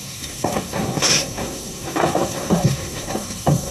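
Meat laid by hand onto hot gas-grill grates beside burger patties: a few brief sizzles and light knocks, the loudest a short hiss a little over a second in.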